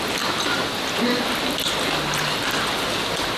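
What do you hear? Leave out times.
Someone eating from a small bowl with chopsticks: irregular light clicks and taps of chopsticks and mouth, with chewing, over a steady low hiss.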